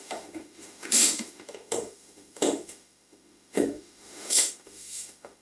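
About five light clicks and knocks spread over several seconds, the first, about half a second in, the loudest. This is handling noise as a tester's connector is plugged onto a microwave oven's terminals.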